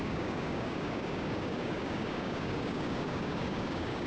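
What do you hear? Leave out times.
Heavy hurricane-swell surf breaking, a steady loud rush of water noise. The sound changes abruptly a few times where clips are cut together.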